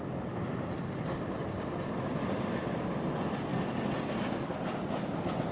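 Vintage electric streetcar running along street rails as it approaches, a steady rumble of steel wheels on the track that grows a little louder, with a few faint clicks.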